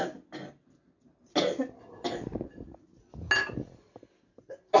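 A person coughing several times, short harsh coughs a second or so apart.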